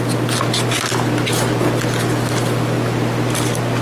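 A few faint clicks and taps of small grooming-product containers being set down and arranged in a cardboard box, over a steady low hum.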